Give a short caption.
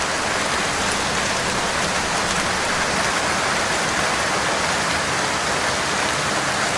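Steady rain falling, an even hiss of many drops.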